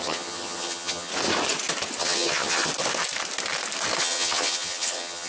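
Ice axes and crampons striking and scraping the ice of a frozen waterfall as a climber moves up: a string of sharp hits and scratches, thinning out near the end.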